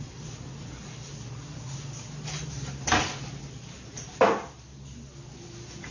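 Two short clatters of kitchenware being handled, about a second and a half apart, over a steady low hum.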